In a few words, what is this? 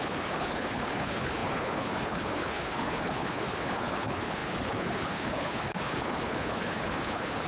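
river rapids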